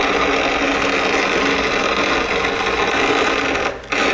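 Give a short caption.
Glue brush dabbing and scraping on a leather boot sole.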